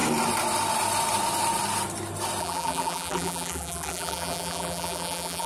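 A 5 kg potato peeling machine running with a steady mechanical hum, a held tone and a hiss. A single knock about three seconds in.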